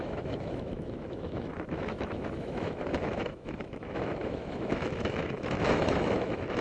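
Wind rushing over the microphone while riding down a snowy slope on a snowboard, with the board scraping and hissing over the snow, loudest about five and a half seconds in.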